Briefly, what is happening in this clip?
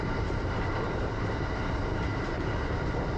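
E235-series electric train running steadily between stations, heard from inside the car: an even rumble of wheels and track with a steady hum of fixed tones above it.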